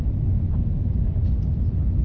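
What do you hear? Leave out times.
Steady low rumble of a Shinkansen bullet train running at speed, heard from inside the passenger car. Scattered light clicks and crinkles come from an ice cream cup being handled and its paper lid peeled back.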